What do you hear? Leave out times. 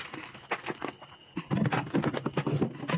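Plastic drink bottles and boxed drinks being set down and shuffled on mini refrigerator shelves and door bins: clusters of plastic knocks, taps and crinkling, in several short spells with pauses between.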